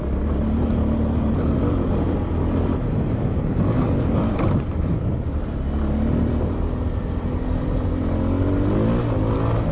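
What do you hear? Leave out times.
Motorcycle engine running under load, its revs climbing and dropping back several times as the rider accelerates.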